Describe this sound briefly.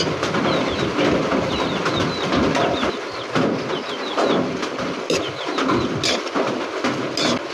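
Mushrooms and beaten egg bubbling and sizzling in a metal wok, with scrapes and sharp clicks of a metal spatula against the pan as it is stirred.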